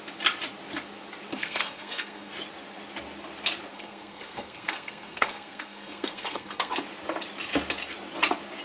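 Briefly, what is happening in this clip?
Irregular small clicks and taps of hands handling a circuit board and its wires inside a record player's case, over a faint steady hum.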